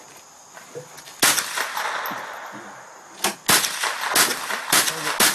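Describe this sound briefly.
Rifle shots.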